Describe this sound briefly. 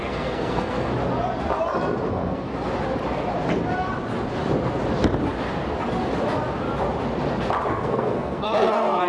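Bowling alley sounds.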